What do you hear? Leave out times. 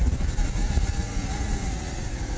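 Racing superbike engines heard from onboard cameras, cutting from one Yamaha or Ducati to the next: revs climb in steps through upshifts and fall away on the brakes into corners.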